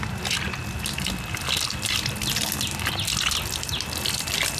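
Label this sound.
splashing water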